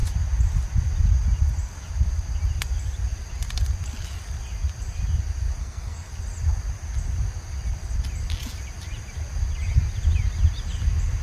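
Black plastic mulch crinkling in short spells as it is cut and folded by hand, with a few sharp crackles. Under it there is a steady high insect drone and a low rumbling noise that comes and goes.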